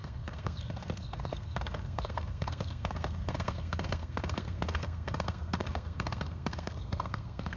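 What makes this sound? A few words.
horse hooves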